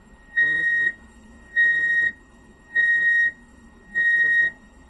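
Truck reversing alarm: a steady high-pitched beep about half a second long, repeating roughly every 1.2 seconds, four beeps in all.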